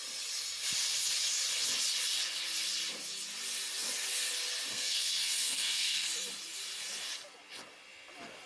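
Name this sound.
steam locomotive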